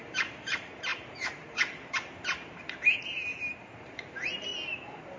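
Indian ringneck parakeet calling: a quick run of about eight short sharp calls, roughly three a second, then two longer drawn-out calls that rise and level off.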